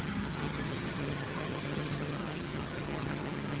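Steady low rumble of outdoor background noise throughout, with faint voices.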